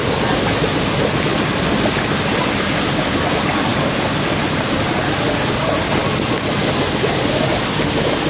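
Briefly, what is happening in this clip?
Steady rush and splashing of water in a koi pond, with a crowd of koi churning the surface.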